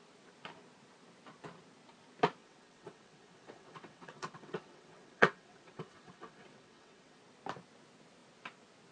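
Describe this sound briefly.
Scattered small clicks and taps at irregular intervals.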